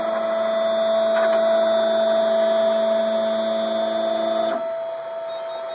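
MakerBot Replicator 5th generation 3D printer running at the start of a print, its extruder heated to 227 °C: a steady whine of several tones that cuts off suddenly about five seconds in, leaving a faint hum.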